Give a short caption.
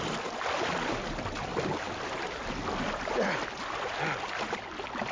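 Sea water splashing and churning.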